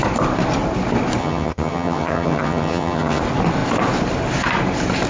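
Irregular small clicks and taps of hands and tools on the hard plastic parts of a Stihl MS271 chainsaw's handle and fuel-tank housing as it is being taken apart, over a steady low background.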